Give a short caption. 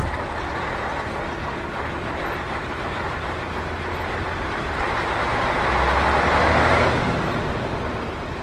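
A diesel railcar moving off through a station.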